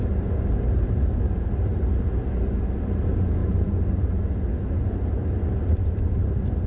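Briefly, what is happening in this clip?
Car driving along a road: a steady low rumble of engine and tyres on the road surface, even in level throughout.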